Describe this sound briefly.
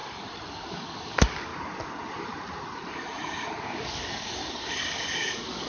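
Shallow, fast-moving creek running over rocks: a steady rush of water.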